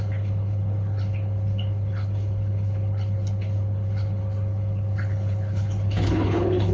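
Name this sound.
hum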